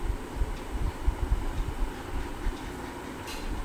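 Low, uneven rumbling noise with no speech, its energy mostly in the bass.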